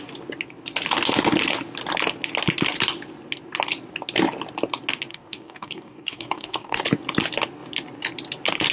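A clear plastic grain spawn bag of mycelium-colonized rye grain crinkling and rustling as hands grip and turn it, in irregular crisp clicks and crackles that come in clusters.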